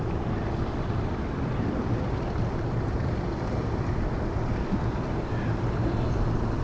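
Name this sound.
ship engine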